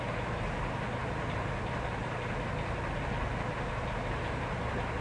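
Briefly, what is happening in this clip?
A steady low hum under an even hiss, with no distinct events.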